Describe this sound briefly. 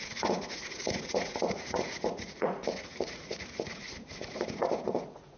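Stone pestle working dried basil leaves in a stone mortar.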